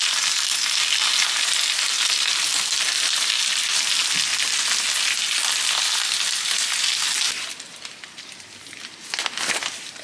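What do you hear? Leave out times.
Minced meat and vegetables sizzling hard in a frying pan as they are stirred with a wooden spatula.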